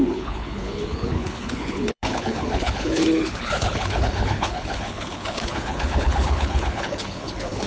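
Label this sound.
pigeon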